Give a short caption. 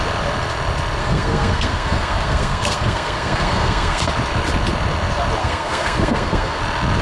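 Steady low rumble and wind buffeting the microphone on an open fishing boat at sea, with a faint steady hum and a few light clicks.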